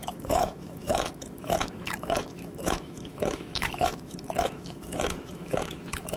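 Close-miked chewing of raw horned turban sea snail meat: firm, crunchy chews, about two a second.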